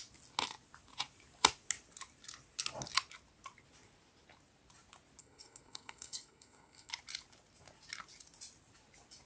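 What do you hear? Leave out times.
A German Pinscher chewing a chew treat, with faint irregular crunching and clicking bites.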